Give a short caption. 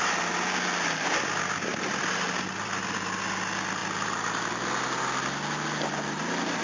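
Toyota Land Cruiser 80's engine under load climbing a steep mud hill, the revs rising and falling several times as the driver works the throttle.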